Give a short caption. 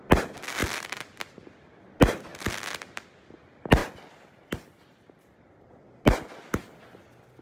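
Keystone Top 20 500-gram aerial repeater cake firing shot after shot.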